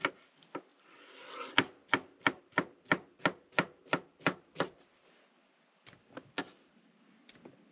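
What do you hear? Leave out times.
Kitchen knife chopping pineapple on a wooden cutting board.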